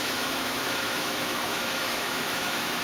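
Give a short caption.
Ikegai NB130P CNC horizontal boring mill running: a steady hiss with several constant whining tones that holds at the same level throughout.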